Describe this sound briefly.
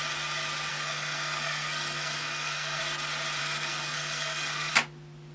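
Cassette deck transport keys clicking.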